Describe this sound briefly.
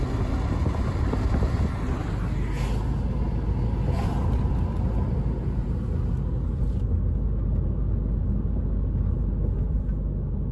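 Road noise heard inside a moving car's cabin: a steady low rumble of engine and tyres on wet pavement.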